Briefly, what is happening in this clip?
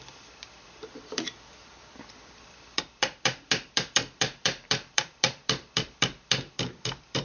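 Ball-peen hammer lightly tapping a KNS non-rotating pin into an AR-15 lower receiver.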